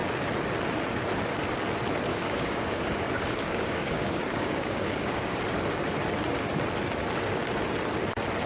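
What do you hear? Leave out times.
Rain falling in a dense pattering of drops.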